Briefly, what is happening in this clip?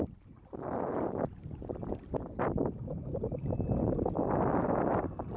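Wind buffeting the microphone in gusts, with choppy water slapping and splashing against the hull of a canoe under way on a windy lake.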